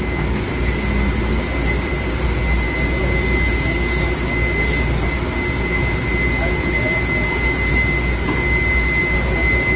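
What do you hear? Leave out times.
Inside a standing MTA light-rail car: the car's equipment and ventilation hum steadily.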